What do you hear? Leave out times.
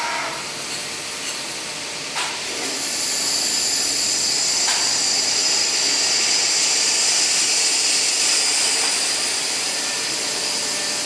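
CNC lathes turning camshafts run with a steady mechanical hum and hiss.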